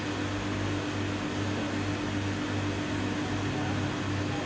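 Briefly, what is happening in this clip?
Steady machine hum with an even hiss: a held low tone over a lower throb that pulses evenly, unchanging throughout.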